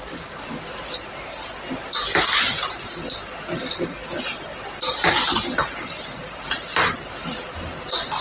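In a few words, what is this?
spoon and bowl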